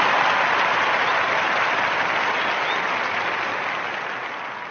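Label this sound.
applause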